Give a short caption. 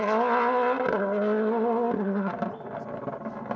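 A rally car's engine at full throttle coming past on a stage. Its pitch climbs.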